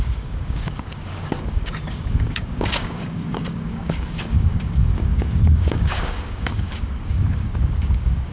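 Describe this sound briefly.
Tennis ball struck by rackets in a rally on a hard court.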